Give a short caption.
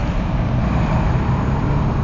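Road traffic noise and wind rumble on a handlebar-mounted action camera's microphone while cycling: a steady low rumble, with motor vehicles passing.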